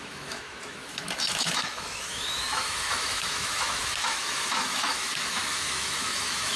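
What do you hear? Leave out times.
Industrial sewing machine stitching a shoe.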